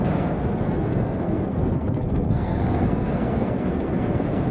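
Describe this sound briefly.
Motorcycle engine running under way, heard from the rider's helmet with a steady rush of noise.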